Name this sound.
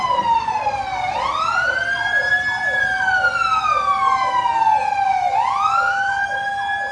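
siren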